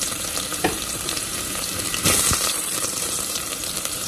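Sliced garlic sizzling in hot oil in a stainless steel pot, the first stage of a baghaar (tempering): a steady crackling hiss, with a brief louder burst a little past halfway.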